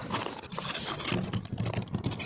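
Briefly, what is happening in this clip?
Small cardboard parts box being opened by hand: flaps pulled back and the packaging inside handled, an irregular run of light rustles, scuffs and ticks.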